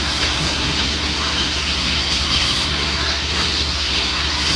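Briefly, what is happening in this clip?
Automatic sticky-hook assembly machine running.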